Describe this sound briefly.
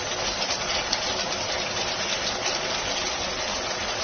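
Marinated chicken pieces sizzling steadily in a frying pan on high heat, with a wet, bubbling sizzle because the pan still holds a lot of watery juice from the marinade.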